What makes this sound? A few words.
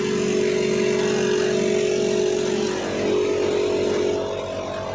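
thresher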